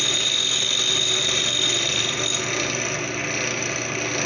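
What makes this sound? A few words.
wood lathe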